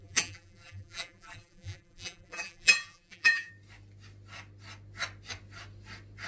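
Toasted kadayıf shreds coated in melted dark chocolate, rustling and crunching as a gloved hand stirs them in a glass dish, about three scrapes a second. A few sharper clinks against the glass stand out about half a second in and again around two and a half and three and a half seconds in.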